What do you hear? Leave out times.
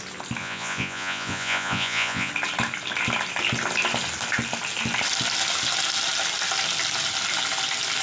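Coriander seeds and cashews crackling in hot oil in a nonstick wok.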